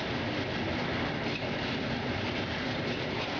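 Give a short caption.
Iron ore freight train's bogie hopper wagons rolling past close by: a steady, loud rumble of steel wheels on rail with repeated clacks over the rail joints.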